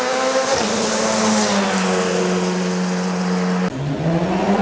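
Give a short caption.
Race car engine running hard under load.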